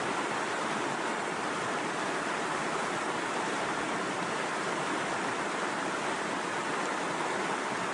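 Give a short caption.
Mountain river rapids rushing: whitewater pouring steadily over rocks, an even, unbroken noise of flowing water.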